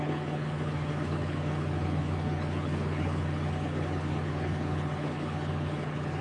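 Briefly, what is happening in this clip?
A river excursion boat's engine running steadily under way, a deep constant drone, with water washing along the hull.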